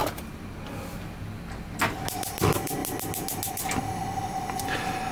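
Gas stove burner being lit: a few clicks, then the spark igniter ticks rapidly for about two seconds while the flame catches. The lit burner then runs with a steady hiss and a faint steady tone.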